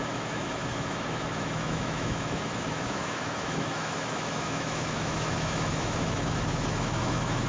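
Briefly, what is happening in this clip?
A steady, low engine hum with a few unchanging low tones, under a hiss that swells and fades.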